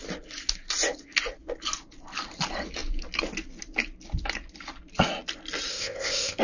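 Close-miked crunching and chewing of Korean fried chicken coated in sweet-spicy yangnyeom sauce: a steady run of crisp, crackling bites and chews.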